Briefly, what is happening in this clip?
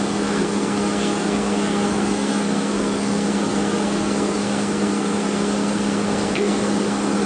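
Steady low hum of a running household appliance or fan.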